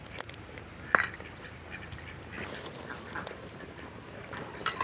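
Knocks and grating of a stone roller on a stone grinding slab (ammi kal), and a steel bowl scraped against the stone, with a few short squeaks.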